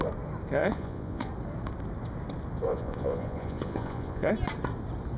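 Sharp pops of a tennis ball on a hard court: a clear strike under one and a half seconds in, a few faint ticks, then the loudest pop about four and a half seconds in.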